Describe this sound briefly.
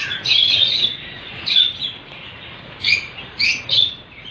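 Birds chirping: short, high chirps coming in quick clusters.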